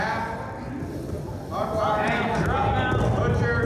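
Indistinct raised voices shouting in a gym, growing louder about two seconds in, with a few faint knocks.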